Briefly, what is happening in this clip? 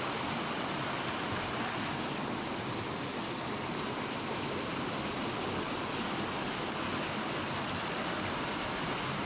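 Fast creek water rushing steadily over rocks and through a riffle.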